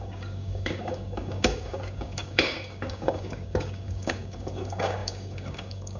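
Chicken pieces being mixed by hand into an oily spice marinade in a large bowl, with irregular knocks and clinks against the bowl about once or twice a second. A steady low hum runs underneath.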